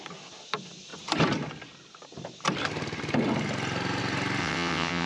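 Small 4 hp four-stroke outboard motor being pull-started cold on full choke: a first pull of the recoil starter rope a little over a second in fails to start it, and on the second pull, about two and a half seconds in, the engine catches and then runs steadily.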